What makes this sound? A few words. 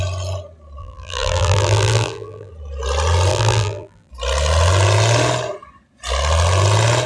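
tractor engine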